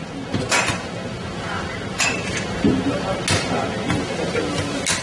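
A handful of light, sharp clicks and knocks, about six, spread over quiet room noise.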